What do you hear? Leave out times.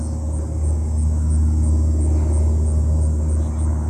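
Insects trilling in a steady, high-pitched, finely pulsing chorus over a low steady rumble.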